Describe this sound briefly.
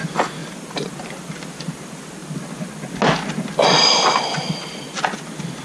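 Metal tool chest drawers being handled and tools clinking while rummaging.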